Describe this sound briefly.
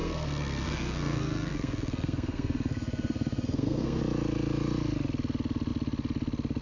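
Dirt bike engine being ridden, its pitch rising and falling again and again as the throttle is opened and closed.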